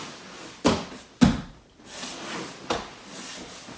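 Bodies and hands landing on a foam grappling mat during jiu-jitsu drilling: two sharp thumps about a second in, half a second apart, the second one louder, then a smaller knock near three seconds, with the rustle of gi cloth in between.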